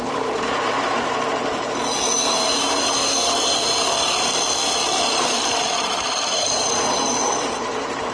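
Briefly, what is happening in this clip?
Bench drill press boring a 70 mm hole in very hard sucupira wood: the motor and bit run steadily under load, starting with a sudden knock.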